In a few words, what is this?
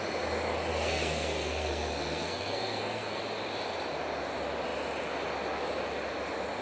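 wind and traffic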